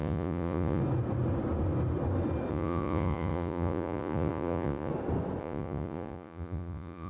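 Heavy wind and road rush on a microphone held out of a fast-moving car's window, easing near the end. Under it a siren's tone is faintly heard, gliding downward twice.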